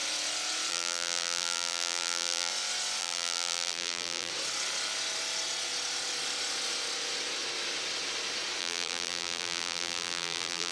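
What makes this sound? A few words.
pickup truck engine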